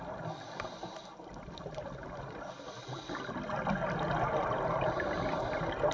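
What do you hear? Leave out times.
Scuba regulator breathing heard underwater.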